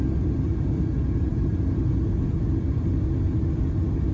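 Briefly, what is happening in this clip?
Boeing 767-300ER jet heard from inside the cabin over the wing while taxiing: a steady, loud low rumble from the engines and the aircraft rolling on the ground, with a faint, steady high engine whine above it.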